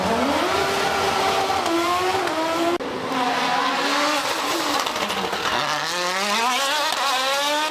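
Nissan 350Z rally car's V6 engine revving hard at full throttle, its note climbing and then holding. About a third of the way in the sound cuts abruptly to a rally car engine whose note drops, then climbs steeply as it accelerates hard.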